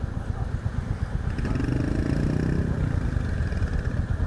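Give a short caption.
Motorcycle engines running at low speed, with the close rider's engine making a rapid low beat.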